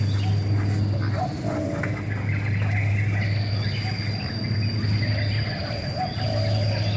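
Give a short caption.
Outdoor ambience.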